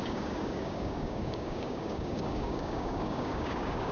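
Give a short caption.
Surf washing onto a sandy beach, a steady wash of waves, with wind buffeting the microphone.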